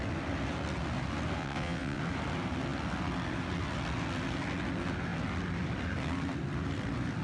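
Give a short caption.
A pack of motocross bikes racing past, many dirt-bike engines overlapping in a loud, continuous noise.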